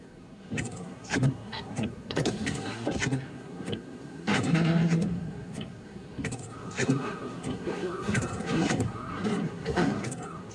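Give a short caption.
Norfolk Southern freight train of gondola cars rolling past a grade crossing, its wheels clacking and knocking irregularly over the rail joints and crossing, heard from inside a car.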